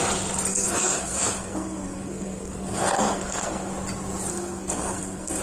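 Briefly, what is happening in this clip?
Metal spoon scraping and clinking against a steel bowl as crisp fried boondi is tossed with chilli powder, in short bursts.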